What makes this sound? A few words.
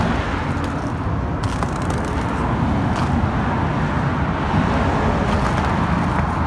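traffic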